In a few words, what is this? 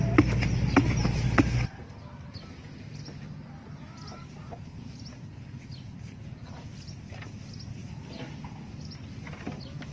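wooden stake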